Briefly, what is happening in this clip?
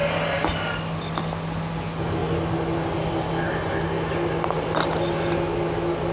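Small metallic jingles and clinks from a cat's collar tag, with a few soft taps, coming in short scattered bursts as the cat rolls and squirms on the floor.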